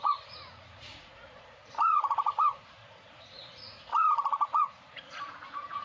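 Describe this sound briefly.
Zebra dove cooing.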